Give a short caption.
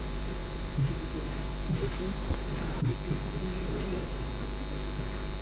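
Steady electrical hum from the sound system, with a few soft knocks and rubs of a handheld microphone being passed and handled.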